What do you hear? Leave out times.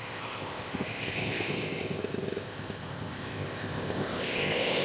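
Road traffic going by close at hand: motorcycles, cars and heavier vehicles passing one after another, each swelling and fading.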